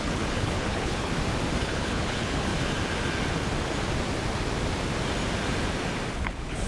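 Steady rushing outdoor noise of wind and gentle surf on a shingle beach, heavy in the low end, with a brief dip about six seconds in.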